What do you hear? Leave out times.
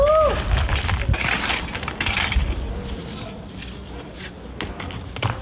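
Hand digging in sand and stones: irregular clinks, knocks and scrapes of metal tools striking gravel and rock.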